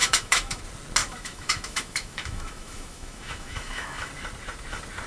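Airsoft gunfire: a quick string of sharp cracks in the first half-second, then single cracks spaced out over the next two seconds or so, thinning toward the end.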